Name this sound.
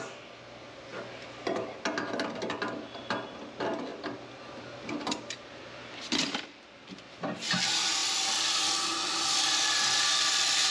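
faucet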